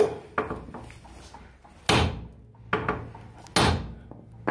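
Hammer blows on a Nissan Sentra's steering knuckle, struck against a second hammer, to shock the ball joint loose from the knuckle. Six uneven metal-on-metal strikes; the two hardest, near the middle, ring on briefly.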